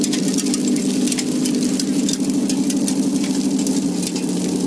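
Large-scale radio-controlled Sherman model tank driving: a steady, even hum from its drive with rapid, irregular clicking and crackling from its tracks running over wood chips and dry leaves.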